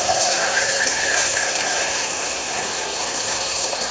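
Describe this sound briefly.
RC4WD Trail Finder 2 scale crawler's electric motor and gear train whining.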